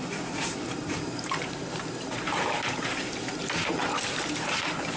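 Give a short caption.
Soapy water sloshing and splashing in a plastic bucket as a hand swishes and squeezes padded skate protective gear through laundry-detergent wash water.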